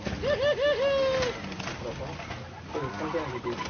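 Zebra dove (perkutut) cooing: three quick rising-and-falling notes followed by one long held note, about half a second in.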